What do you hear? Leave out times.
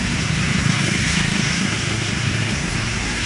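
Steady outdoor background hiss.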